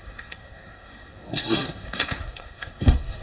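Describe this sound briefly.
Footsteps going down the companionway steps into a motor cruiser's cabin: a handful of uneven thumps and knocks.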